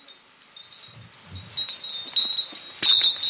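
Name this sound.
chimes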